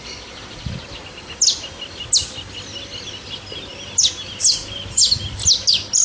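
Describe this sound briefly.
Male saffron finch singing, phrase after phrase with short pauses between. The phrases mix runs of sharp, high chirping notes with harsher, rougher notes.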